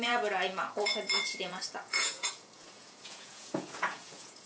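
Metal spoon and dishes clinking: several sharp clinks with brief ringing between about a half and two and a half seconds in, then a couple of duller knocks near four seconds.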